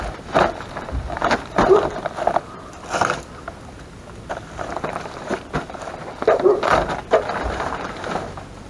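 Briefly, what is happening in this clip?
Irregular rustling and crinkling of plastic vapor-barrier sheeting with scattered sharp knocks, as a person kneels, shifts and handles cable on it.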